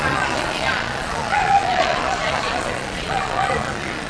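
A dog barking in short calls over the steady chatter of a crowd.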